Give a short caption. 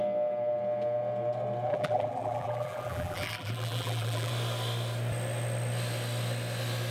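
Bench grinder switched on.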